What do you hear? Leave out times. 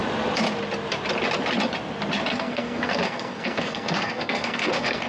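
Cat 304 mini excavator's diesel engine running steadily under hydraulic load, with repeated clanks and scrapes as the bucket digs and moves dirt.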